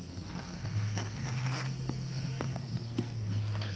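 Putty knife scraping caked grease and dirt off a wire-mesh screen in a few short strokes, over a faint steady low hum.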